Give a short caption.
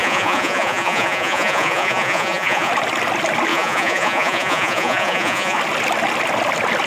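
Small mountain brook running over a low rocky step into a shallow pool: a steady splashing of water, with a slightly louder splash now and then.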